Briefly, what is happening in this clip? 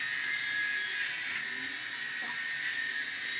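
Ecovacs Deebot T20 Omni robot vacuum cleaner running as it sweeps up debris.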